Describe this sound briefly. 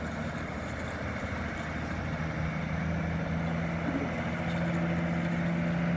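Volvo A40E articulated dump truck's 16-litre six-cylinder diesel running under way, its steady drone fading as the truck drives off and growing louder again as it comes back.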